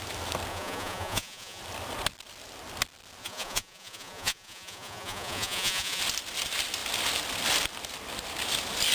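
Blind Horse Knives Pathfinder 1, a thick O1 carbon-steel Scandi-ground bushcraft knife, chopping into a green sapling: five sharp strikes between about one and four and a half seconds in, roughly one every three-quarters of a second.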